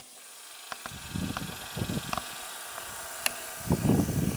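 Rustling and crunching in dry leaf litter and brush as someone steps in close with the camera, with sharp twig-like clicks. A steady high hiss sits behind it.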